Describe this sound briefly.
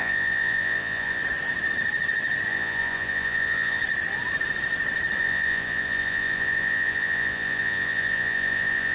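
Steady chorus of insects, such as crickets, chirring on one unbroken high pitch.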